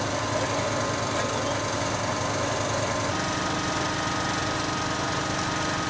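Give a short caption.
A small engine or machine running with a steady drone.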